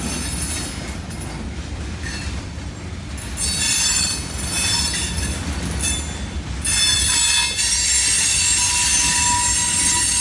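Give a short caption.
Freight train of tank cars and hopper cars rolling past, wheels rumbling steadily on the rails.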